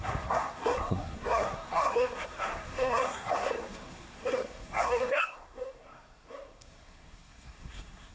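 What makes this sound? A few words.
dog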